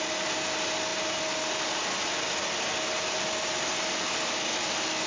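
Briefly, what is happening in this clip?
Fourdrinier paper machine running steadily.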